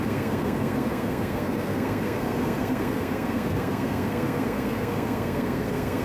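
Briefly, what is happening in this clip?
Steady hiss and low hum of room tone in a large hall, with no singing or speech.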